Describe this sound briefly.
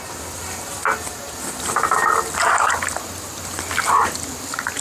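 Hands squishing and mixing chicken pieces in a wet yogurt-and-cream marinade in a bowl, in a few short wet bursts with some light clicks.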